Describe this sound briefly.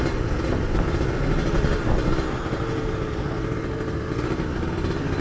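Kawasaki Ninja 150 RR's two-stroke single-cylinder engine, heard from a camera on the bike with wind noise.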